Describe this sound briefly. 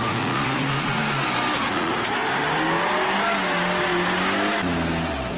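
Off-road 4x4 engines revving hard, their pitch climbing, holding and falling again and again as the vehicles churn through mud.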